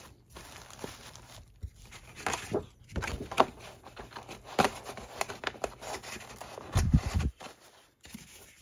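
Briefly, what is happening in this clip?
Clear plastic packaging sleeves rustling and crinkling as they are handled, in irregular spells with short pauses.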